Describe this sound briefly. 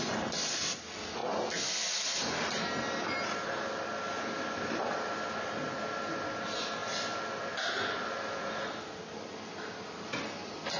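Automatic bagging machine running with a steady mechanical hum.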